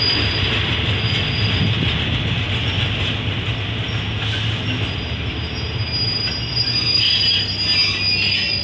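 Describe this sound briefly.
GEA-class diesel-electric locomotive's engine running as it pulls past, its low hum fading as the coaches roll by and slow.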